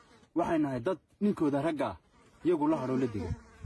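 A man speaking to the camera in three short phrases separated by brief pauses.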